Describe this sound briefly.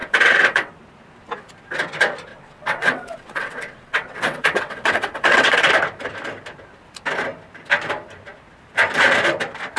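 Galvanized steel studs and channel being handled and crimped with a hand stud crimper: an irregular run of metallic clanks, clicks and scrapes, a few with a short ring.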